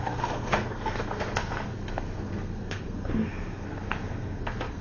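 Protective cover sheet peeling off the sticky adhesive of a diamond-painting canvas, crackling with quick clicks and ticks, dense for the first second and a half, then a few scattered clicks.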